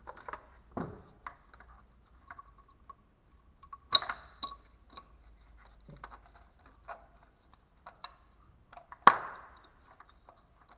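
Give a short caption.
Hands unclipping fittings in a car's engine bay: scattered light clicks and taps of plastic connectors, clips and a small hand tool.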